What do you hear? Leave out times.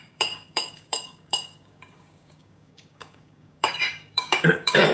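Metal spoon clinking against a ceramic bowl of ramen as it stirs and scoops. The clinks come in irregular clusters of quick, ringing taps, with short pauses in between.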